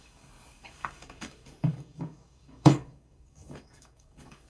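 Clear plastic food-storage container handled and set down on a tile floor: a few light knocks, then one louder knock about two and a half seconds in.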